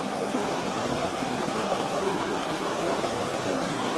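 Creek water running steadily over a shallow rocky riffle.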